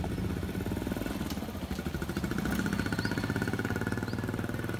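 A small engine running steadily, with a fast, even low putter.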